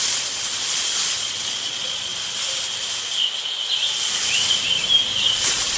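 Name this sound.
bird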